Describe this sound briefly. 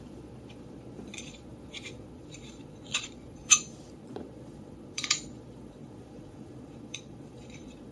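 Light metallic clicks and ticks of a small Allen wrench and tiny Allen screws being worked out of an aluminium pistol compensator and handled. They come irregularly, a dozen or so, with a few sharper clicks standing out.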